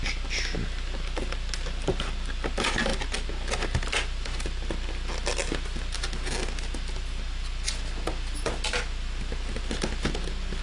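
Clear plastic blister packaging being handled and pried open by hand: irregular crinkles and clicks, with the sharpest snaps around two and a half and three and a half seconds in.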